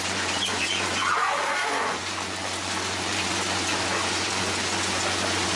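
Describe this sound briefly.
Ballast regulator working along the track: its diesel engine runs with a steady low hum while its side plough scrapes and shoves the crushed-stone ballast in a continuous gravelly rattle.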